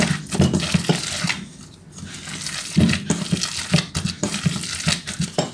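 Gloved hands squishing and kneading a raw ground-meat and grated-potato meatball mixture in a stainless steel bowl, with irregular crinkles and small clicks from the plastic gloves and the bowl. The sound stops briefly about one and a half seconds in.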